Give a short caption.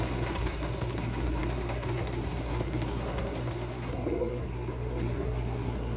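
Hot oil bubbling and sizzling as potato fries deep-fry in a pan, over a steady low mechanical hum.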